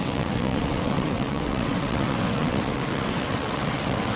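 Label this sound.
ocean surf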